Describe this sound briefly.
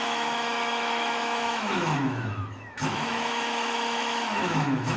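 BLDC drone motor spinning the impeller of a 3D-printed model jet turbine, throttled by joystick.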